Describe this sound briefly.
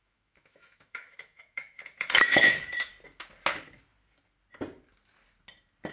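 Intermittent metal clanks, knocks and scraping as a transaxle bellhousing and a bare engine block are handled and fitted together.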